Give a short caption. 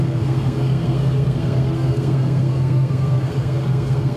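ATR-72 turboprop engines and propellers running steadily, heard inside the cabin: a constant low propeller drone with a stack of higher humming tones above it.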